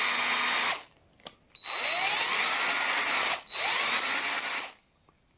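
Cordless drill motor spinning a rivet drill adapter in three short runs. Each run starts with a whine that rises in pitch and then holds steady. The first stops about a second in, the longest runs from about two seconds to five, and a short burst comes near the end.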